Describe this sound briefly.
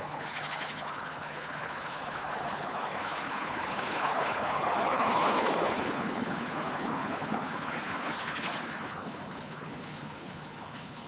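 Outdoor field ambience: insects trilling steadily in high thin tones over a low hum.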